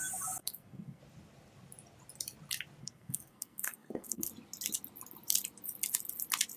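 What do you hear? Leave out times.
Double-sided hair-system tape being peeled slowly off a hair patch's base.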